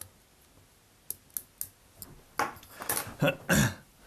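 A few light, sharp clicks, then near the end a run of louder breathy, noisy sounds from the person at the microphone.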